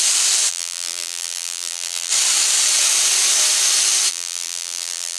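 Hand-held angle grinder with a sanding disc, running and sanding the edge of a small aluminium part: a steady high hiss over a faint motor hum, fading out near the end.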